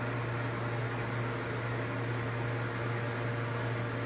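Steady low machine hum with an even hiss behind it, unchanging throughout.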